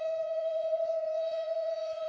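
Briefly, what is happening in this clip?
Federal Signal Thunderbeam 12-port civil defense siren sounding a loud, steady tone that holds one pitch throughout: the steady alert signal.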